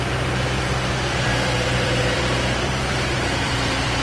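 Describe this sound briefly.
Heavy diesel engine running at a steady idle, a low even hum over roadside noise.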